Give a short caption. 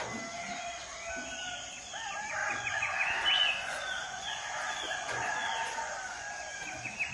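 Domestic roosters crowing several times with long calls, while small birds chirp in quick trills over them.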